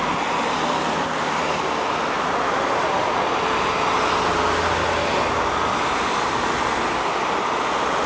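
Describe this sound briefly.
Team cars of a cycle-race convoy passing one after another, their engines and tyres making a steady traffic noise.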